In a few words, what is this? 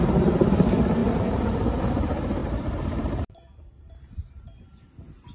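helicopter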